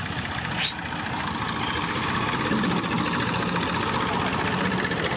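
Farm tractor's diesel engine running steadily as the tractor moves, with a short rising squeal about half a second in.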